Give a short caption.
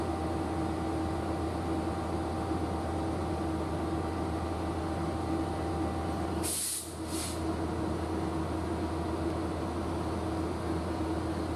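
Metrolink F125 diesel-electric locomotive idling at a standstill, a steady engine drone with a low hum. Short sharp hisses of air from the brake system break in several times.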